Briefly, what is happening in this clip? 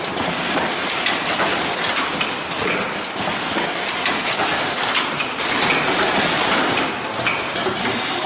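Hamrick Model 300D case packer running.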